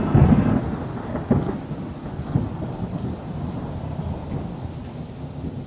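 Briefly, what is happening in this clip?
Thunderstorm: rolling thunder over steady rain.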